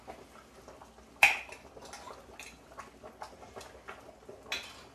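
Jar of Alfredo sauce being emptied into a stainless steel mixing bowl, knocking and scraping against the bowl: small clicks throughout, with one sharp ringing clink about one and a half seconds in and another near the end.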